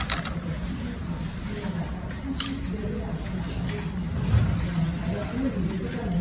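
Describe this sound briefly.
Small metal and plastic parts clicking and tapping as a sweeper attachment is fitted onto the arms of an RC skid steer loader.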